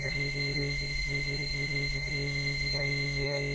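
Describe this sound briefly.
Semi truck's low-air warning buzzer sounding a steady high tone, the air pressure being below the warning point.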